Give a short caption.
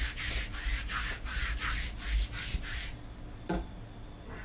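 Trading cards and card boxes being handled on a table: a few sharp knocks.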